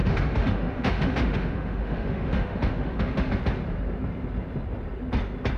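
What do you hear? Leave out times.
Motorised Lego train running on plastic track: a steady motor-and-wheel rumble with many sharp clicks as the wheels cross track joints.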